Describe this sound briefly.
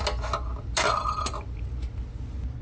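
Small metal clicks and ticks as a C-clamp's sliding T-handle screw is turned by hand against a pressed-steel toy bulldozer body, with a few louder clinks.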